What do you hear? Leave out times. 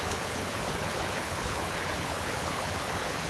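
Steady rushing of a small waterfall and white-water cascade in a rocky stream.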